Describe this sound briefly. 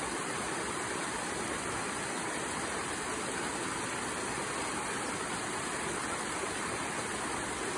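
Rainfed creek water rushing and splashing down small rocky cascades in a steady torrent, the creek running high after a night's rain.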